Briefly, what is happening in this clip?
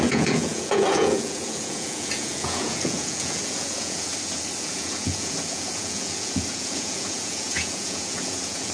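Pots and kitchen utensils knocking and clattering irregularly.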